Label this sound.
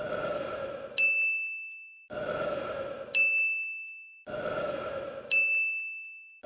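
burp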